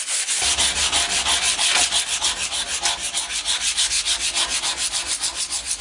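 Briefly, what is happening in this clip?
Sandpaper rubbed by hand in quick back-and-forth strokes over the rusty steel head of an axe, scouring off the rust.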